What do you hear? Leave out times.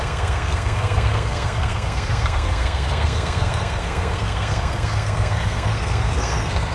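Steady outdoor ambience: an even rushing noise over a low rumble.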